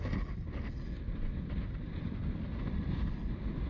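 Wind buffeting the microphone as a steady low rumble, with one short louder bump near the start.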